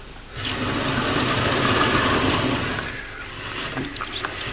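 Hornby K1 OO-gauge model locomotive running along the track with its train: a steady whir of its small electric motor and wheels. It gets louder about half a second in and drops back after about three seconds.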